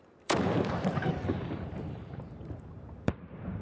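RPG-7 rocket-propelled grenade launcher firing: a sudden loud blast about half a second in, followed by a long rumbling roar that fades over about three seconds, with a single sharp crack near the end.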